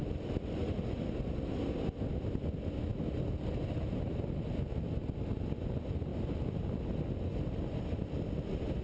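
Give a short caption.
Suzuki DR-Z400S single-cylinder four-stroke engine running under way, heard from the rider's helmet with steady wind noise.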